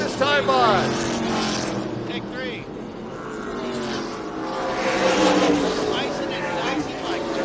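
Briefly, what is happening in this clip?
A pack of NASCAR K&N Pro Series V8 stock cars racing together, several engine notes overlapping and rising and falling in pitch as the cars go through the turns.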